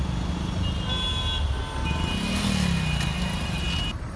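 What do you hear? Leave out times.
Busy street traffic: engines running, with horns sounding in short honks several times and voices in the background.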